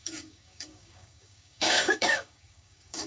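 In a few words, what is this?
cough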